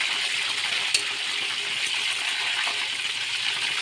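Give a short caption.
Chicken pieces deep-frying in hot oil in a wok: a steady sizzle, with a few light sharp clicks.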